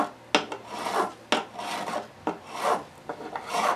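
Fret file stroked over a classical guitar's frets to recrown them after levelling: rasping strokes about once a second, with a sharp click between some strokes.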